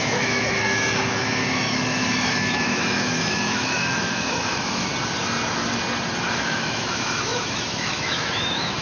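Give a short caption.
Electric RC model airplane flying overhead: its NTM Propdrive 50/50 570KV brushless motor and APC 11x5.5 propeller drone steadily, slowly getting fainter.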